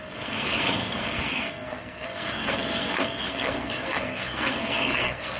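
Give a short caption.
Milk squirting from a cow's teats into a metal pail during hand milking.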